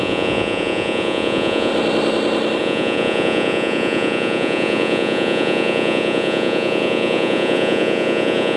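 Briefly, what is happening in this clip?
Radio-controlled scale Caterpillar 777D dump truck running as it drives.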